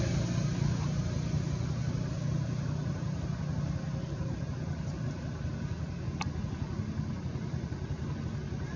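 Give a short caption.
Steady low rumble of outdoor background noise, with no monkey calls heard.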